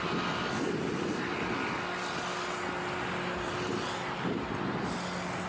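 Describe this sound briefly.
Steady road traffic noise with car engines running.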